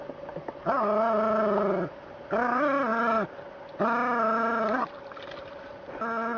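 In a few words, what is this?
dog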